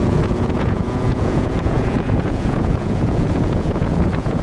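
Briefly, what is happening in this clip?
Honda Gold Wing GL1500's flat-six engine pulling hard.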